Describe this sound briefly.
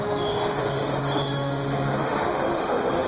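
Steady street noise around a car stopped in a crowd.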